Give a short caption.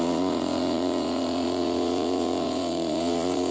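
Gas engine and propeller of a radio-controlled aerobatic model plane running at high power.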